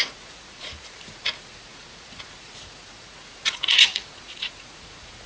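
A cat pawing at a quarter on a hardwood floor: scattered short clicks and scrapes of the coin and paw on the wood, the loudest flurry about three and a half seconds in.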